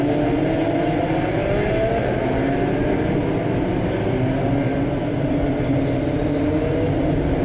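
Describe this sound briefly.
Formula Renault single-seater race cars accelerating past in a pack, their engines rising in pitch one after another as each car powers out of the corner and shifts up.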